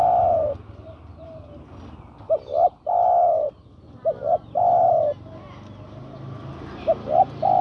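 Spotted dove (tekukur) cooing, a male's call to a female: a phrase of two short rising coos and then one longer held coo, repeated about four times.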